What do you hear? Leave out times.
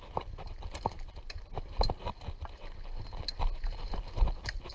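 Mountain bike rolling over a rough dirt trail: tyre and ground noise under a steady low rumble, with frequent irregular knocks and rattles from the bike.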